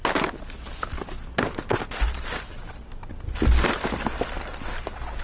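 Packing paper and cardboard rustling and crinkling as a shipping box is unpacked, in quick irregular crackles, with two dull low bumps in the middle.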